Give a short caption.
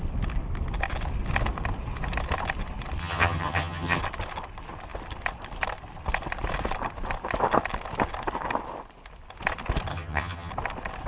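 Mountain bike descending a rocky trail: tyres crunching and bumping over stones and the bike rattling and clattering in quick, uneven knocks, over a heavy rumble of wind on the microphone.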